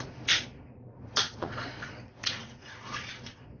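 A metal fork clicking and scraping inside an open sardine tin as a sardine is worked loose: a handful of sharp, irregular clicks.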